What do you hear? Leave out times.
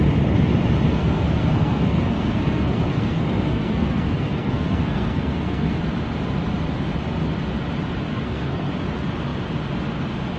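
Automatic car wash's blower dryer running, a steady rush of air heard from inside the car's cabin during the drying stage, slowly getting quieter.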